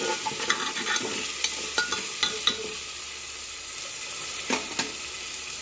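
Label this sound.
frying food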